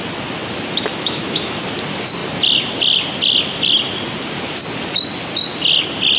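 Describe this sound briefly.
Small birds chirping in quick runs of three to five short high notes, repeated throughout, over a steady hiss of outdoor ambience.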